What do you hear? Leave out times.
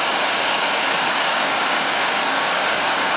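Boeing 777-300's Rolls-Royce Trent 892 turbofan engines running at taxi power.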